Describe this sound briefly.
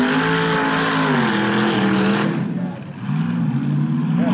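Mud bog buggy's engine revving hard as it drives through the mud pit.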